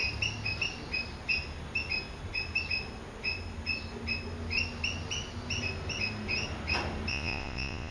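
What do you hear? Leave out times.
Swallows chirping.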